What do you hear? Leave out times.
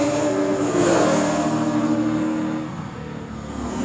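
Classic saloon race cars passing at racing speed one after another, about ten in all, each engine note loud as it goes by and dropping in pitch as it passes.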